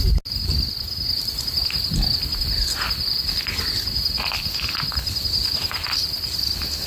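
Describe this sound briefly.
Crickets chirping faintly in a steady, high, continuous trill.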